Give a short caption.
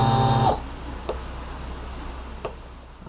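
DC geared motor driven by a Sabertooth motor driver, whining.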